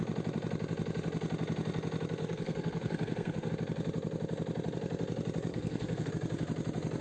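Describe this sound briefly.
Outrigger fishing boat's engine running steadily with a rapid chugging beat.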